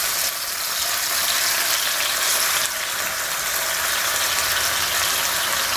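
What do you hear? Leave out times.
Spice-marinated tilapia fillets shallow-frying in hot grapeseed oil in a skillet over medium-low heat: a steady, dense sizzle as more fillets are laid into the pan.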